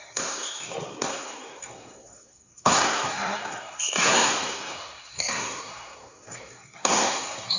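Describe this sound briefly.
Badminton doubles rally.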